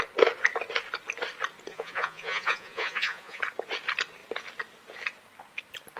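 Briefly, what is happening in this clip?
Close-up eating sounds: metal spoons clicking and scraping against plates of rice, mixed with chewing, as a dense patter of small clicks with a few louder clacks.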